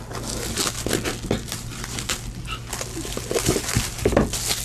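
Clear plastic shrink wrap crinkling and tearing as it is pulled off a trading-card box: a run of irregular crackles, with one sharper snap about four seconds in.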